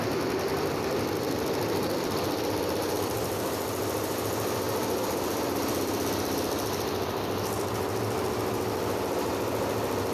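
Multi-head TANG computerized embroidery machine running, its row of stitching heads making a loud, steady mechanical clatter.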